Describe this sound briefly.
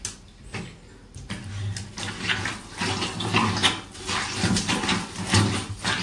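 Rubber boots treading and grinding leafy vegetables in a wet mess: irregular wet squelching and crackling as the food is crushed underfoot.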